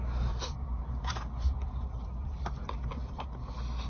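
A person chewing a bite of a seaweed-wrapped salmon hand roll: faint, scattered mouth clicks and soft crunches over a steady low hum.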